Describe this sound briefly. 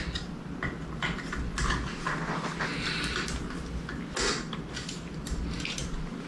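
Small metal carburetor parts of a Ford flathead V8 carburetor clicking and tapping lightly and irregularly as they are handled and fitted into the carburetor body by hand.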